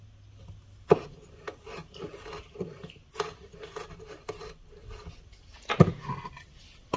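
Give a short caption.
Garlic cloves being peeled and sliced with a kitchen knife on a wooden cutting board.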